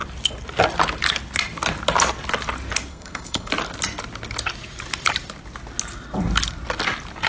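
Clear borax-free slime, stiffened by the cold, being squeezed and kneaded by hand among ice cubes in a plastic basin: irregular sharp clicks and crackles from the slime and ice, several a second.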